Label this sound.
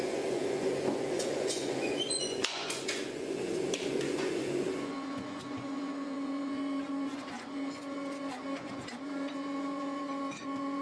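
hydraulic press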